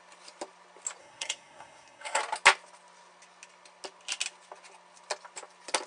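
Steel tubes and spring clamps being set down and snapped onto a board: scattered light clicks and knocks, with a sharper clack about halfway through.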